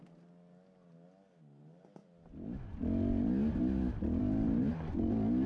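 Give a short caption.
Dirt bike engine revving hard, its pitch rising and falling as the bike climbs a steep, rocky hill.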